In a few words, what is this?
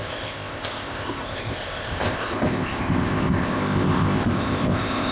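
train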